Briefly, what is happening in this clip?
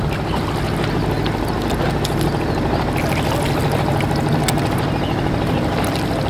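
Rowboat being rowed on a river: the oar splashes and knocks now and then over a steady low rumble of water and wind.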